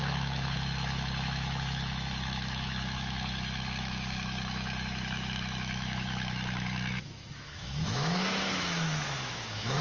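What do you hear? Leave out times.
Mercedes-AMG C43's twin-turbo V6 through a catless valved aftermarket exhaust, cold-started and held at a steady fast idle.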